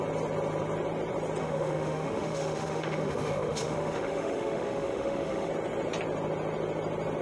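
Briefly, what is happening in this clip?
Diesel engines of a JCB 3DX backhoe loader and a farm tractor running steadily while the backhoe loads soil into the tractor's trolley, with a few sharp knocks.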